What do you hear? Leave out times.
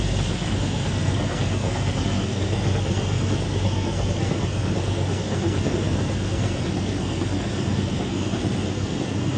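Paddy cleaner machinery running: a steady mechanical drone with a low hum.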